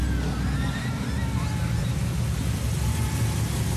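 Engines of a slow line of sports and muscle cars running as they drive past at low speed, a steady low drone.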